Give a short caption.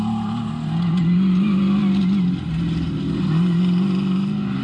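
Off-road race buggy engines revving hard under acceleration.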